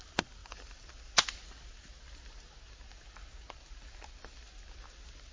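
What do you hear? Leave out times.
Rain dripping from the forest canopy: scattered, irregular drops tapping on leaves and the wet ground.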